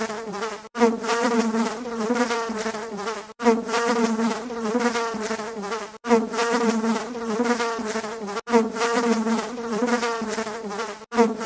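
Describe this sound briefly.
A steady insect-like buzzing drone from a looped added sound track.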